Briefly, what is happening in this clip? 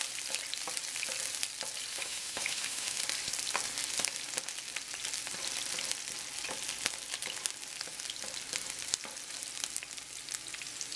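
Diced onion frying in hot oil in a frying pan, sizzling steadily with many fine crackles as it browns, and a spatula stirring and scraping the pan now and then.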